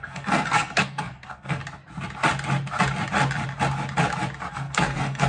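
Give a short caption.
Handsaw cutting a thin wooden strip in a plastic miter box, in quick back-and-forth strokes.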